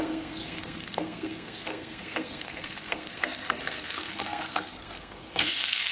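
A spatula scrapes and taps under a rice-flour uttapam in a nonstick frying pan. About five and a half seconds in, the uttapam is flipped onto its oiled, topped side and the pan breaks into a loud, steady sizzle.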